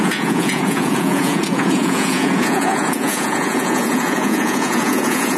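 Drum concrete mixer's engine running steadily, with shovels scraping and knocking against wet concrete and iron pans.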